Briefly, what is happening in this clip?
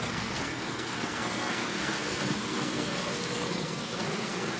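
O-gauge tinplate model trains running on three-rail track: metal wheels rumbling and clattering over the rails above a steady electric hum.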